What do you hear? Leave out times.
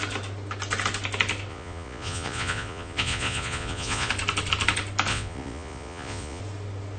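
Typing on a computer keyboard.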